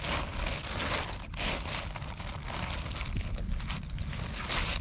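Thin plastic carrier bag crinkling and rustling in irregular bursts as a gloved hand rummages inside it, over a steady low rumble.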